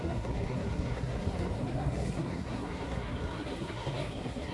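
Steady low rumble of a traction engine running along a gravel track, heard from on board.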